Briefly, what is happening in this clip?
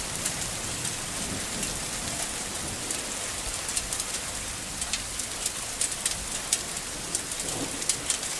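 Steady hiss of rain.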